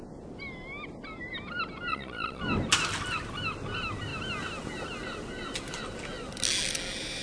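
Seagulls calling over and over in short rising-and-falling cries, with a loud whoosh about three seconds in and a steady low rushing noise underneath; a hiss comes in near the end.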